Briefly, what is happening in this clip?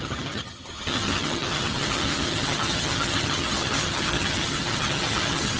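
Freight train of tank wagons rolling past, wheels clattering over the rails in a steady, dense rumble.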